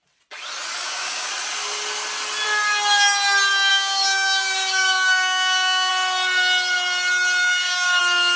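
An electric wood router starts suddenly about half a second in and runs with a high, steady whine. It cuts a round-over profile along the edge of a cherry and maple cutting board. The whine grows louder about two and a half seconds in, and its pitch sags slightly as the bit bears into the wood.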